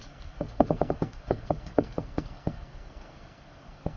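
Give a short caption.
HeroClix figures and dice handled on a tabletop: scattered sharp plastic knocks and clicks.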